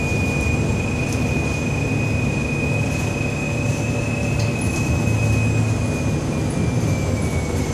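City bus interior noise while driving at speed: a steady rumble of engine and tyres, with a high whine that holds one pitch and starts to drop near the end. A sharp knock sounds just before the end.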